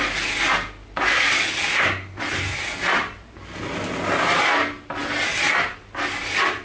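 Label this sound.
spatula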